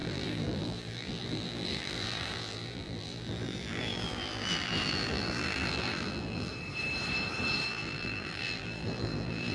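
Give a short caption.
Jet aircraft engines running on a carrier flight deck: a high turbine whine over a rushing roar.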